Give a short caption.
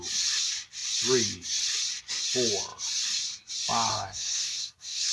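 Back-to-back Micro-Trains model train trucks on 36-inch metal wheels rolling to and fro along a curved model railway track. The wheels make a rushing, rubbing hiss on the rails in repeated surges, with a lower rumble that slides in pitch as the trucks speed up and slow. Brief gaps fall where they stop and reverse at each end of the curve.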